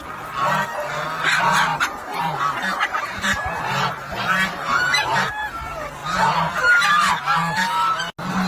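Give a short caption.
Hen sitting on her eggs, calling over and over in short pitched calls above a low, pulsing cluck.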